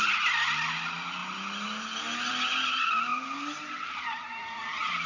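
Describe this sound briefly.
BMW E36 drift car's engine revving up and down over and over as the car drifts in circles.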